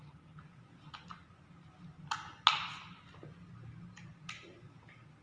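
Small hand screwdriver driving screws back into the plastic housing of an oscillating multi-tool: scattered light clicks and ticks, with two sharper clicks close together just under halfway through.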